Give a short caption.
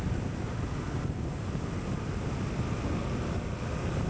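Yamaha Ténéré 700's 689 cc parallel-twin engine through an Akrapovič exhaust, running steadily while the bike is ridden, with the engine pitch rising and falling several times through the bends.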